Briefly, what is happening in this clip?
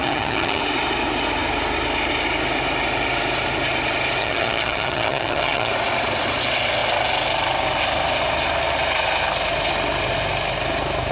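Eurocopter AS365 Dauphin twin-turbine helicopter flying in to land, its rotor and turbine noise growing steadily louder as it closes in and settles into a hover.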